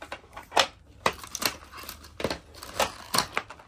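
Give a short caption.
Cardboard and clear plastic toy packaging being cut open and handled: irregular crinkling and crackling with many sharp clicks and snaps, as toy figures are pulled out of their plastic shell.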